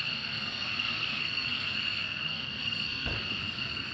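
Twin-engine F-15 fighter jet on its takeoff roll at high power: loud, steady jet noise with a strong, high-pitched whine.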